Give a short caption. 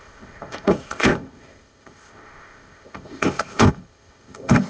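Center console of a Toyota Tundra 1794 Edition being opened and worked by hand: the armrest lid and storage compartments unlatch and swing, giving five sharp clicks and knocks of plastic latches and lids, with faint rustle of handling between them.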